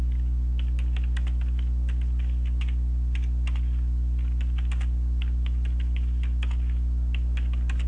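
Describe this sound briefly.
Typing on a computer keyboard: a quick, irregular run of key clicks with short pauses between words, over a steady low hum.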